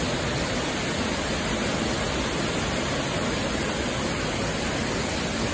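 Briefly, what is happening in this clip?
Savica waterfall rushing steadily: a loud, even wash of falling water that does not change.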